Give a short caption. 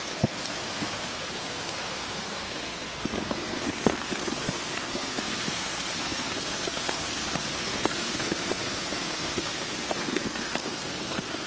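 Heavy wind-driven hurricane rain, a steady loud rushing hiss that swells and eases a little, with a few faint knocks.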